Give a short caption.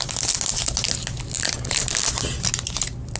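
Foil wrapper of an Upper Deck hockey card pack being crinkled and torn open by hand, in quick crackling clusters with two short pauses.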